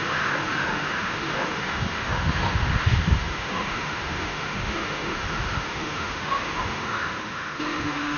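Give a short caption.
Bees buzzing faintly around flowering lavender, the buzz coming and going as they fly between the flowers.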